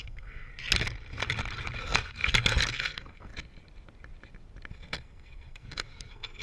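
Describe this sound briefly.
Tree climber moving through a silver birch: irregular scraping and rustling against bark and branches, with sharp clicks and jingles of climbing gear.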